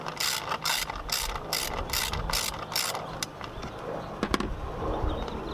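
Hand socket ratchet clicking about four times a second as it is swung back and forth, backing out an 8mm coil-pack bolt through a 6-inch extension. The clicking stops a little past halfway, and one more click comes near the end.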